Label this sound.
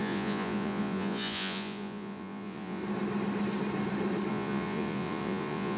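diesel locomotive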